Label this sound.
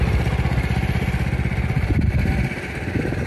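go-kart engine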